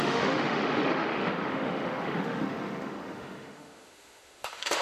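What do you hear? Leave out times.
Thunder.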